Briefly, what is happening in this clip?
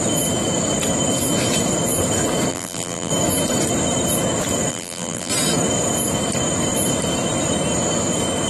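Insects chirring steadily and high-pitched in the surrounding vegetation, with a few brief faint smacks of chewing now and then.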